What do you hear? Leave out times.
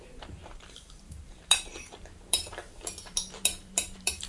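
Cutlery clinking and scraping against a plate of food in a run of short, irregular taps.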